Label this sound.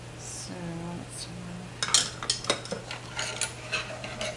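kitchen utensils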